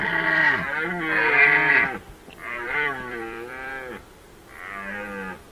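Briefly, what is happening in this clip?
Red deer stag roaring in the autumn rut: a run of about five long roars, each rising and falling in pitch.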